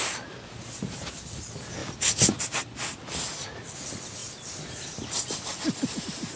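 A person hissing like a snake: a string of short, breathy "sss" hisses a second or two apart.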